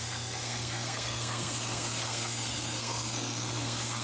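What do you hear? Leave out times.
Chopped vegetables and bacon sizzling in an aluminium pot while being stirred with a wooden spoon, over a steady low hum.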